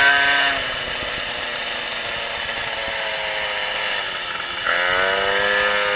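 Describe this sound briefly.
MBK 51 moped's tuned two-stroke AV10 engine with a Doppler ER1 kit, ridden at high revs.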